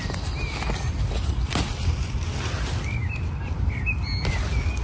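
Small birds chirping, a few short whistled notes in the middle, over a steady low rumble, with one sharp click about two seconds in.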